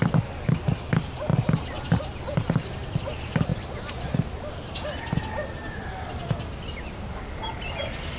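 Footsteps on hollow wooden stairs and boards, about three steps a second, stopping about three and a half seconds in. Near the end a phone's steady ringback tone starts as a call is placed.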